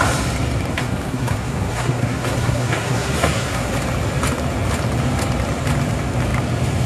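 Steady low rumble of a large store's background noise, with faint scattered ticks and knocks.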